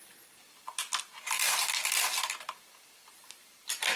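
Hamann Manus F mechanical calculator being worked: a click about a second in, then two quick clattering turns of the crank, a pause, and a sharp mechanical click near the end.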